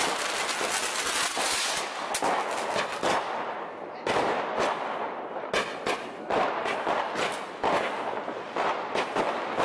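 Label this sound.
fireworks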